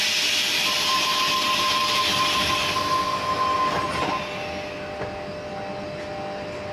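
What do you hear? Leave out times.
Sydney Trains Tangara set's doors closing.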